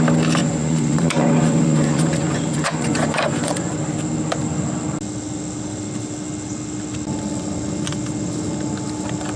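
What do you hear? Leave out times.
Scattered metallic clinks and ticks of a small socket and ratchet working a coil-pack bolt on the engine.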